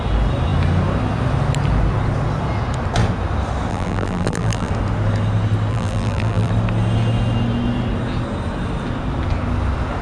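A car engine runs at low speed close by, a steady low rumble. A sharp click comes about three seconds in, with a couple of fainter ticks just after.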